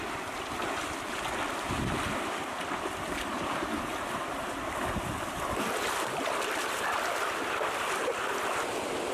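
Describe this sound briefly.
Shallow river running with a steady rush of water.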